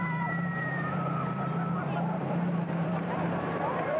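Water-ride boat splashing down into the pool, a steady rush of water and spray under a low hum, with riders' long high screams in the first two seconds and shorter shouts near the end.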